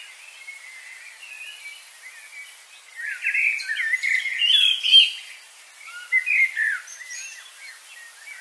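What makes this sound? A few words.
birds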